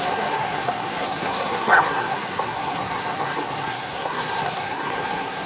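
Inboard engine of a river cruiser running steadily at low speed while the boat manoeuvres alongside a quay. A short, higher yelp cuts in about two seconds in.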